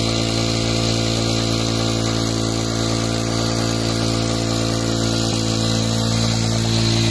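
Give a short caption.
Honda CD 70 motorcycle's single-cylinder four-stroke engine running at a steady speed, belt-driving a tubewell pump, with water gushing from the outlet pipe.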